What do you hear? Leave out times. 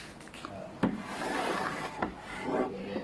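Plastic snack packaging being handled: bags rustling and crinkling.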